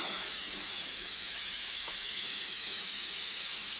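Compressed air rushing out of a homemade air cannon: a loud, steady hiss that starts suddenly.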